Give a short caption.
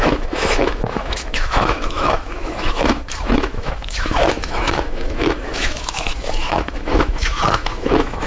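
Ice chunks coated in matcha and milk powder being bitten and chewed, close-miked.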